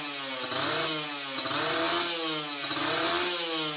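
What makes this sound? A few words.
motorcycle engine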